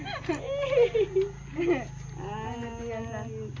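People's voices laughing and exclaiming, then one long, level drawn-out vocal call about two and a half seconds in.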